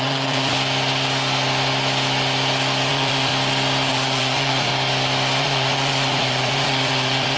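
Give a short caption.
Dremel-type rotary tool running steadily, its diamond burr grinding into wet Welsh slate: a constant motor hum under a gritty grinding hiss.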